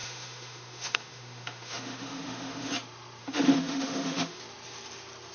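Metal putty knife scraping and smoothing roof sealant along a roof edge, with a few light clicks and one louder rasping scrape lasting about a second, roughly three and a half seconds in.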